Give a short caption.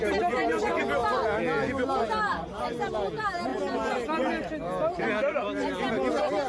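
Several people talking over one another in a heated argument, with overlapping voices and no single speaker clear.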